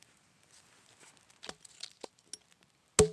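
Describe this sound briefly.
An axe chopping wood, splitting kindling: a run of about ten sharp knocks, some with a short woody ring.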